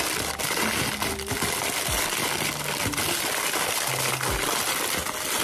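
Thin clear plastic packaging crinkling and crackling as it is pulled open and unwrapped by hand to free a silicone scalp massager brush.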